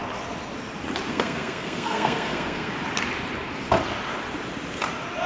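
Ice hockey play: skates scraping on the ice under a run of sharp clacks of sticks and puck, the loudest about three and a half seconds in, with brief calls from players.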